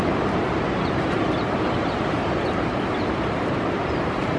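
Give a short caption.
Steady wash of ocean surf breaking on the reef, mixed with wind.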